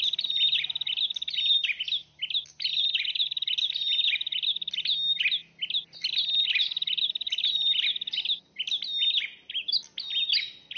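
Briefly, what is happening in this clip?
Agitated calls of prenjak, small Asian warblers, from a bird-trapping lure recording.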